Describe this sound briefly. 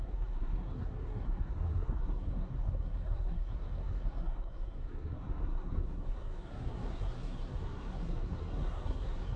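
Vehicle engine and road noise while driving: a steady low rumble with no break.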